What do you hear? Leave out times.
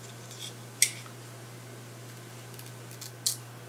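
Small scissors snipping through clear PET tape: quiet scattered snips.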